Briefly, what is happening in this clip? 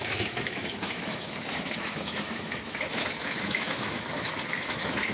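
Marble-sized hail and heavy rain pelting the roof of a fifth-wheel camper, heard from inside as a very loud, dense rush of countless small hits.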